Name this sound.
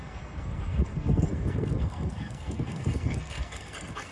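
dog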